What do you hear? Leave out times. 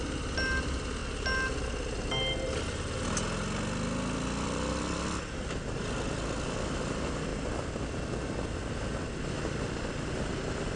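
Harley-Davidson Low Rider ST's Milwaukee-Eight 117 V-twin under acceleration.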